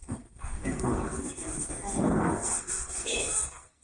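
Indistinct, quiet voices from the classroom, broken by brief pauses, with no clear words.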